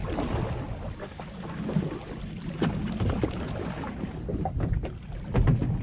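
Wind buffeting the microphone over water lapping against the boat's hull, with a few light knocks.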